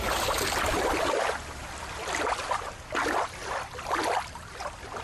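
Shallow water sloshing and lapping at a shoreline, with wind rumbling on the microphone. About a second in, this gives way to quieter water noise with a few soft swells.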